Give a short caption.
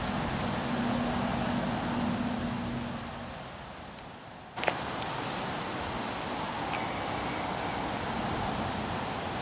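Crickets chirping in a steady chorus.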